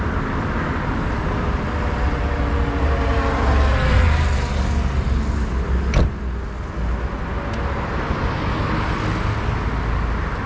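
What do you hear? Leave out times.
Car engine noise: a steady rumble.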